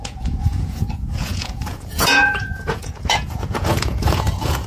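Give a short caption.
Light clicks and taps with a few clinks of metal dishes.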